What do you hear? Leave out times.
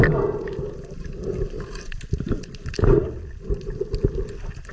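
Water heard through a submerged camera.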